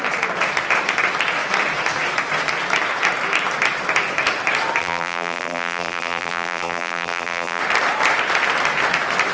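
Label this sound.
audience applause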